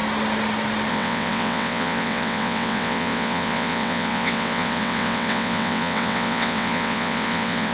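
Steady hum and hiss of running workshop machinery around a large metal lathe, with a few light metal clicks in the middle as the lathe's tool post and steady rest are handled.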